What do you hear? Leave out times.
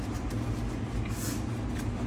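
Steady low background hum of a room, with a few faint clicks and soft rustles.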